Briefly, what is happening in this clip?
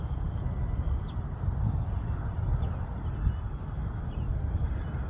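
Wind buffeting the microphone in a constant, uneven low rumble, with faint bird chirps here and there.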